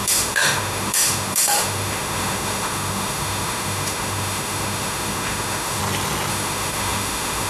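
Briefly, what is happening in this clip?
Metal spoon knocking against the pan and bowl while stir-fried cabbage is scooped out.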